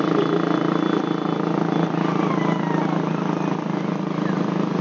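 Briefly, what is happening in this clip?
Motorcycle engine running steadily while riding. A vehicle horn's rapid beeps cut off just as it begins.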